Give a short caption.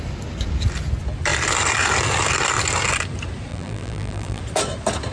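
Hand-cranked coffee mill grinding beans.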